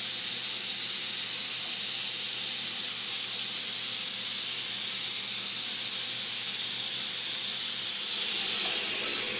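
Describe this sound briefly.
Surgical laser unit hissing steadily with a faint high whine while the laser is in use.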